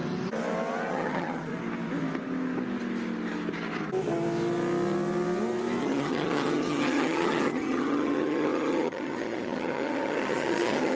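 Racing superbike engines at high revs, the pitch rising and falling as the bikes accelerate, shift and pass. The sound changes abruptly a few times as different bikes take over.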